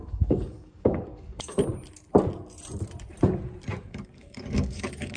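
Footsteps at a steady walking pace, a little under two steps a second, with clothing rustle and light jingling between the steps.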